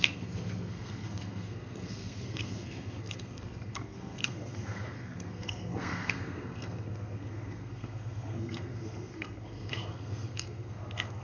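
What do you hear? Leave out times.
Close-miked mouth chewing: wet clicks and lip smacks scattered throughout.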